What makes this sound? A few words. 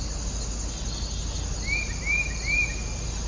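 cricket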